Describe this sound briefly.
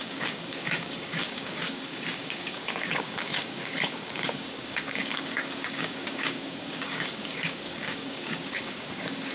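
Domestic cat chewing a baby rabbit carcass.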